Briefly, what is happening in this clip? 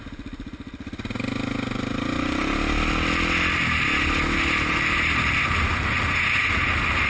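Motorcycle engine running under a rider's throttle, its pitch rising and falling.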